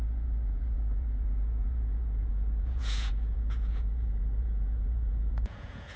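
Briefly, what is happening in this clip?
Steady low rumble inside the cabin of a 2024 Nissan Murano with its engine running.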